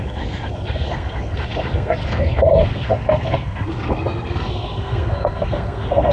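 Farm animal calls outdoors, the loudest about two and a half seconds in, over birds chirping.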